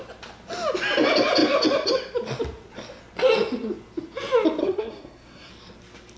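People laughing with their mouths stuffed with marshmallows: a long bout of laughter about half a second in, then two shorter bursts.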